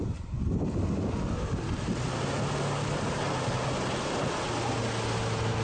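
Subaru Outback wagon driving past at close range on a muddy track, its boxer engine running with a steady note under load. A loud rushing noise of tyres working through the mud swells about a second in and dies away near the end as the car moves off.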